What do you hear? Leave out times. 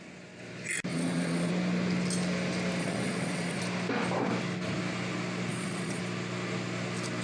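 Metal cutlery clinking and scraping against ceramic plates as a piece of beef is cut and eaten.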